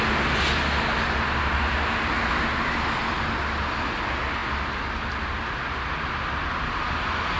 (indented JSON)
{
  "title": "Ostviertel, Essen, Deutschland - essen, city traffic underpass",
  "date": "2014-04-29 13:20:00",
  "description": "An einer Strassenunterführung für den Stadtverkehr, der hier domartig geöffnet ist. Der Klang der vorbeiziehenden Fahrzeuge.\nAt a city traffic underpass that has here a domlike opening. The sound of the passing vehicles.\nProjekt - Stadtklang//: Hörorte - topographic field recordings and social ambiences",
  "latitude": "51.45",
  "longitude": "7.02",
  "altitude": "94",
  "timezone": "Europe/Berlin"
}